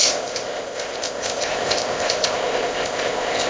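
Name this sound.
metal parts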